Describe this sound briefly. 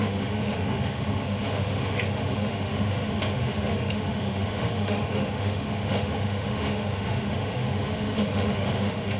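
A machine's steady low hum runs throughout. Now and then a metal fork and spoon clink lightly against a stainless steel pot.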